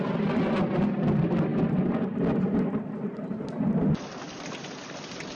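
Loud thunder rumbling over heavy rain from a close lightning strike, cutting off about three and a half seconds in to steady rain. Near the end a sudden, very loud thunderclap from a strike close enough that its shockwave is felt.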